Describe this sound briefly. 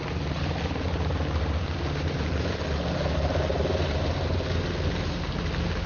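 Steady low engine drone, with several steady low tones held unbroken and an even hiss above.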